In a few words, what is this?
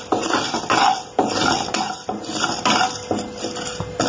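spatula stirring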